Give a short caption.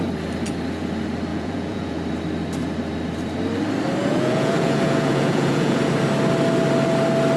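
Heavy truck engine running with a steady whine.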